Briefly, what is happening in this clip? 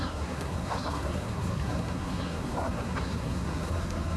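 Chickens clucking as they forage.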